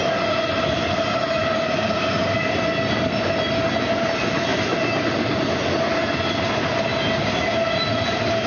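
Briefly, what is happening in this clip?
Double-stack container well cars rolling past on curved track, with a steady high-pitched squeal from the wheels against the rails over the noise of the passing train.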